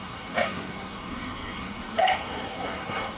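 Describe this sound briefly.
A dog barking.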